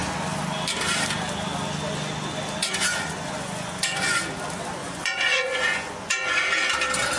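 Metal spatula scraping and striking a large flat iron griddle while an egg omelette is folded, with a light sizzle. The sharp strikes come about every second, over a steady low hum that stops about two-thirds of the way through.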